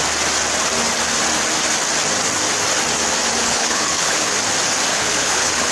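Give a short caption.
Steady rain falling: an even, unbroken hiss with no thunder or separate drops standing out.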